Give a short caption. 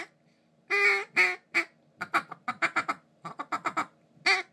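Basin Calls HalfPint modified double reed duck call, hand-blown in a string of short quacking notes. The notes come in runs of three to six with brief pauses between runs.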